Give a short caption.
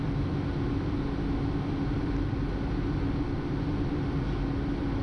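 Airliner cabin noise during climb-out after takeoff: the steady drone of the jet engines and rushing air, with a steady low hum under it.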